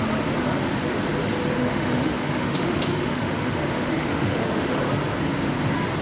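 Busy restaurant din: a steady rumble with indistinct background chatter, and two light metallic clinks about two and a half seconds in.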